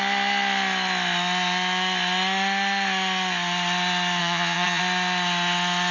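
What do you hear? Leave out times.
Gas two-stroke chainsaw cutting into a wooden stump at full throttle, its engine note held steady under load.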